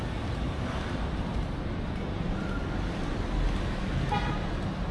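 Steady low rumble of city road traffic, with one short car horn toot about four seconds in.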